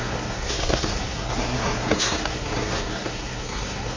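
A few footsteps on dry forest litter of leaves and twigs, with a steady background hiss.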